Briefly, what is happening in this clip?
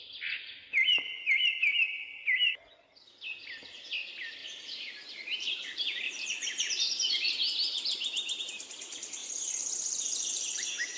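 Birds chirping and singing in short, separate phrases.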